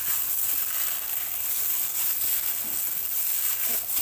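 A hand kneading a soft mashed potato and chicken mixture in a stainless steel bowl, making quiet squishing sounds with a few faint short knocks.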